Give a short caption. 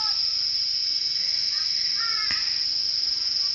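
Steady high-pitched insect chirring in the background.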